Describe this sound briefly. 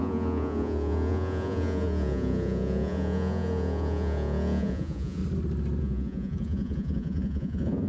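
Can-Am ATV engine running hard through deep water, its pitch rising and falling with the throttle.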